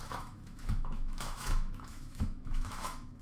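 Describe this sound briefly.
Foil trading-card packs being handled and torn open: many short crinkles and rustles of the wrappers.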